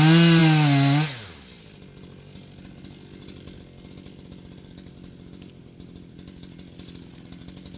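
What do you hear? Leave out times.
Two-stroke chainsaw.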